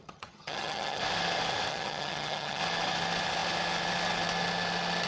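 Electric hand blender on a chopper-bowl attachment switched on about half a second in, running steadily at one speed as it purées spinach with vegetable oil into a green paste, then winding down just before the end. A few light clicks come before it starts.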